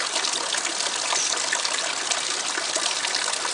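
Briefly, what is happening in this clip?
Water falling and splashing steadily into a rocky pool: a small cascade down a rock wall, with a continuous even rush and trickle.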